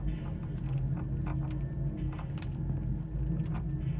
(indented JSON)
{
  "title": "waterski machine cable, Vienna",
  "date": "2011-08-12 12:44:00",
  "description": "contact mics on the stay cable of the waterski machine",
  "latitude": "48.21",
  "longitude": "16.43",
  "altitude": "158",
  "timezone": "Europe/Vienna"
}